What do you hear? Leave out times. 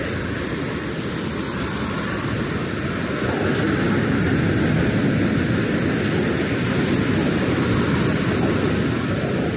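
Ocean surf washing up the beach.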